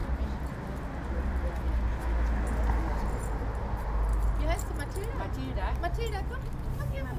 zwei hundebesitzerinnen im gespräch, verkehrsgeräusche der aachenerstrasse, morgens
soundmap nrw: topographic field recordings - social ambiences